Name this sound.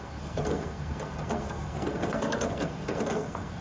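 grill parts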